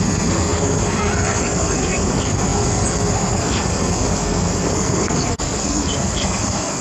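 Steady high-pitched outdoor hiss over a creek bed, with a few faint short chirps and a brief whistled glide about a second in.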